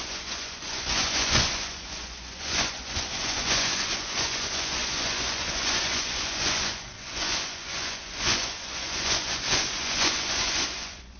Sound effects > Objects / House appliances
Tweaking many plastic bags. Recorded with Zoom H2.